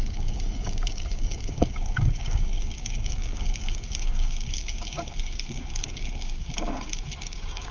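Underwater sound through a GoPro's waterproof housing during a freedive: a steady low rumble with many small scattered clicks and crackles, and a brief rush of noise about seven seconds in.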